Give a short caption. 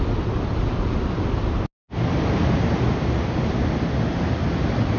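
Steady rush of a mountain stream tumbling over rocks and small waterfalls.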